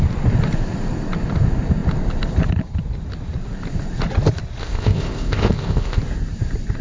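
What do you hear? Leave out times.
Wind buffeting a helmet-mounted camera's microphone as a full-suspension mountain bike descends fast down a rough dirt singletrack, with the rattle and knocks of the bike over bumps.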